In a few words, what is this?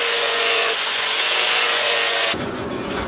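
hammer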